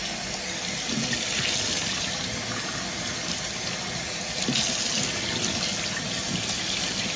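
Kitchen faucet running water through a paintbrush into a stainless steel sink while hands squeeze and work the bristles, rinsing latex stain out of them. A few brief louder splashes about four and a half seconds in.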